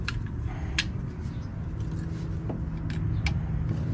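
A few light metal clicks and taps from drum-brake shoes and their springs being handled, over a steady low rumble.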